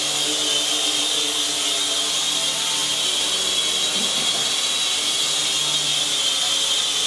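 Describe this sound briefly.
Cheerson CX-33S tricopter hovering: its motors and propellers give a steady high whine over a lower buzz, the pitch wavering slightly as the throttle is corrected.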